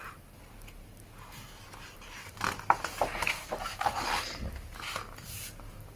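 A page of a large picture book being turned and the book handled: soft paper rustling with a few light clicks for a couple of seconds, starting about two seconds in.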